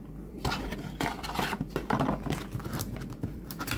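Tarot cards and their cardboard tuck box being handled on a table: irregular rustles, scrapes and light taps.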